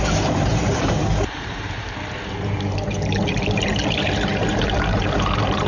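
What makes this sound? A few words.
pouring water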